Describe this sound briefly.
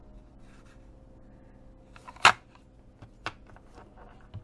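Hands handling a plastic computer mouse and its cable on a wooden desk: a few sharp clicks and knocks.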